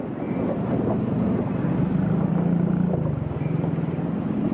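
Motorcycle engine running at low speed, its pitch dropping slightly about three seconds in.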